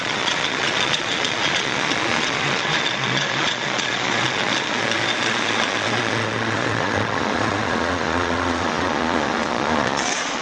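Roller pan mixer running with its electric drive motor, its heavy rollers grinding wet material in the pan: a loud, steady mechanical din. Under it a low hum slowly drops in pitch and stops about ten and a half seconds in.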